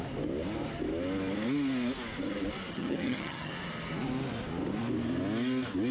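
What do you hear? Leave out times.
Off-road motorcycle engine revved hard over and over as it is ridden.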